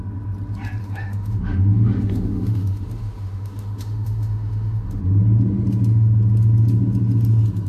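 Pickup truck engine running under load as it drags a log on a chain, its low exhaust drone swelling twice as the driver gives it more throttle, the longer pull near the end being the loudest. A dog barks a few times about a second in.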